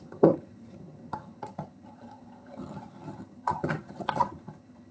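Small loose metal screws clinking and clicking as they are picked through by hand, with one sharp knock about half a second in and a busier cluster of clinks about four seconds in. A faint steady hum sits underneath.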